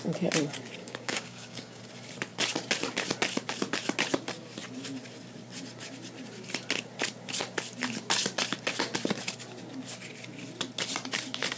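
A deck of oracle cards being shuffled by hand in three bursts of rapid crisp card flicks, with short pauses between them.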